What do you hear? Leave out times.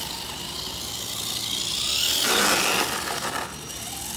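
Radio-controlled Axial SCX10.2 / Vanquish VS4-10 hybrid scale crawler with a 3150kv brushless motor, running on 2S, driving over grass: the motor and drivetrain whine rises and falls in pitch with the throttle.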